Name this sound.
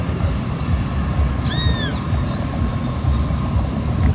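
animal call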